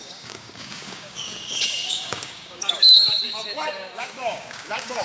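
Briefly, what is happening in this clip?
Indoor basketball game sounds in a large, echoing gym.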